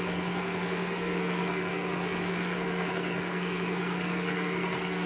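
A steady machine hum with one strong low tone and a faint high-pitched whine above it, unchanging throughout.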